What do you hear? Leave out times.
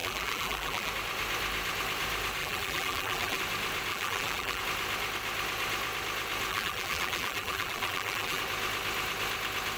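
Rear-mounted diesel engine of an intercity bus idling steadily, heard up close through the open engine bay.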